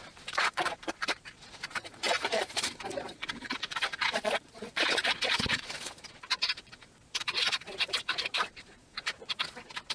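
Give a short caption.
Irregular taps, clicks and rubbing from handling and wiping a frameless glass shower door.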